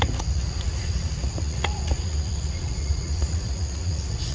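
Steady high-pitched insect drone from crickets or cicadas, two even tones held throughout, over a constant low rumble, with a few soft ticks and rustles.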